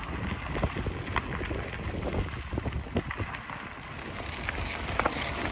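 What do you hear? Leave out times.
Bicycle tyres crunching over a loose gravel trail while riding.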